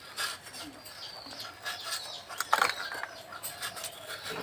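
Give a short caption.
Lumps of jaggery being cut and scraped against a boti, a curved blade fixed upright on a wooden base, in irregular faint rasping strokes with the odd sharper scrape.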